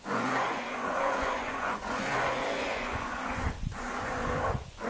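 Electric food processor chopping peppers for pepper paste: the motor hums steadily and drops out briefly several times, with heavier low thuds a little past the middle as the chunks are thrown about.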